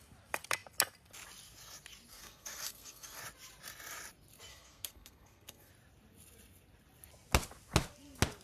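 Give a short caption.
Scattered light clicks and a rustle.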